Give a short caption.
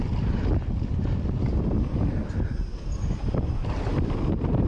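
Wind rushing over the camera microphone on a fast mountain-bike descent of a wet, muddy trail, with tyre noise and the bike rattling and knocking repeatedly over rough ground.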